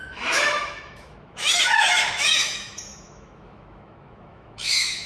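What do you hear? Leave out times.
Macaws squawking: over a dozen loud, harsh screeches in three bouts separated by short pauses.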